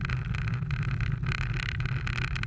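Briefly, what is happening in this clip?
Steady wind rush and road noise picked up by a bike-mounted camera riding at racing speed: a loud, unbroken, muffled low drone.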